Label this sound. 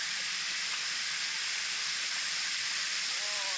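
water spray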